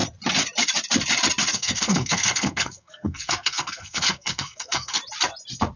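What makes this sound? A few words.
construction work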